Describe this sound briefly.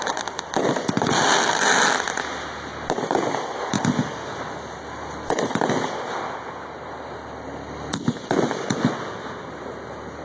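Multi-shot aerial firework shells going off in quick succession: many sharp bangs from launches and bursts.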